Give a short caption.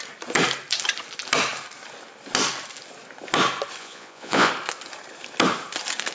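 Axe chopping into a pine log.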